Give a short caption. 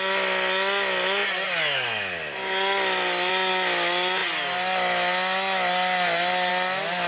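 Husqvarna 460 two-stroke chainsaw running at full throttle as it cuts into a hanging hickory limb. The revs fall away and pick up again several times as the throttle is let off and reapplied.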